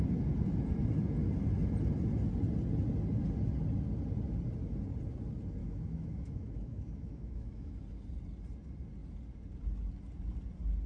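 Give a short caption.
Cabin noise aboard a Boeing 737-900ER on landing: the steady rumble of its CFM56 engines and airflow eases off.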